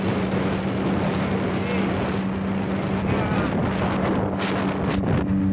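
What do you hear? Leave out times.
Speedboat engine running at speed with a steady hum, under wind noise on the microphone.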